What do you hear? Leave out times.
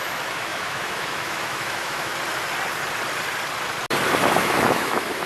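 Road traffic noise, a steady rushing haze of motor vehicles.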